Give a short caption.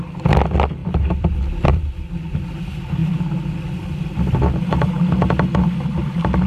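A boat on open water: a steady low rumble with frequent short knocks and splashes.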